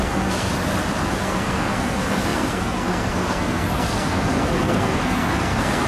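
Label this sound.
traffic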